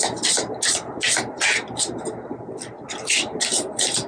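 Tarot cards being shuffled by hand: a quick run of crisp papery swishes, several a second, with a brief pause a little past halfway.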